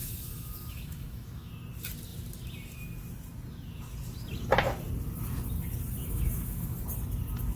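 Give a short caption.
Steady low background hum.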